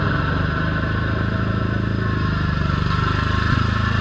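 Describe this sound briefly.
Kawasaki FX691V V-twin engine of a Bob-Cat XRZ zero-turn mower running steadily.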